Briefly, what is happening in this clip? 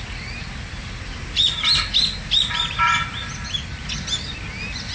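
Outdoor ambience of birds chirping.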